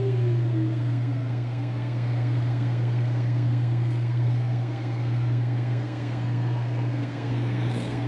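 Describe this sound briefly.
Whirlpool bathtub's jet pump running with a steady low hum over a haze of churning water.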